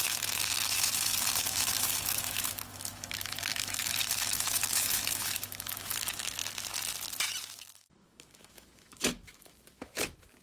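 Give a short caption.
Hands squeezing, pressing and kneading slime, making sticky crackles and pops of air pockets in a run of short clips.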